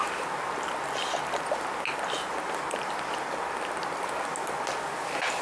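Eating and drinking by hand: fingers working biryani rice on a banana leaf, chewing and gulps from a plastic bottle, with a few sharp clicks, the sharpest about two seconds in.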